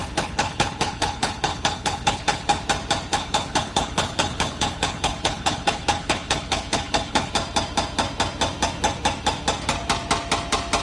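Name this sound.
hydraulic breaker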